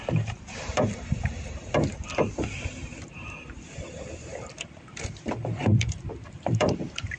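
A smouldering coconut husk being handled on a wooden paddle blade aboard a small wooden boat: irregular short knocks and thumps, about seven, the loudest in the second half.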